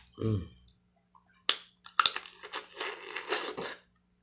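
Crab shell being cracked and broken apart by hand at the table: one sharp crack, then about two seconds of crackling and crunching, and a last click near the end. A short hum of voice comes just before half a second in.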